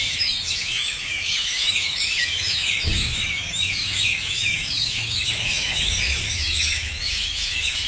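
A flock of birds chirping continuously in the trees: many short, overlapping chirps. A low rumble comes in about three seconds in.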